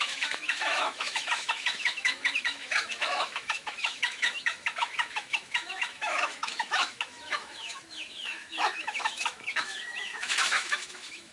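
Chickens clucking: a quick run of short, sharp calls, many overlapping, that thins out near the end.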